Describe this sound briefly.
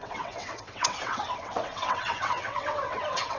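A flock of Cornish Cross meat chickens clucking and chirping continuously as they feed, with many short overlapping calls and scattered sharp clicks.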